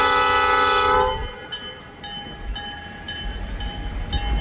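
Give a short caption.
Diesel locomotive's multi-note air horn sounding at a grade crossing.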